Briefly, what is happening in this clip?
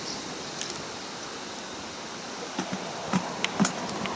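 Steady outdoor background hiss by open water.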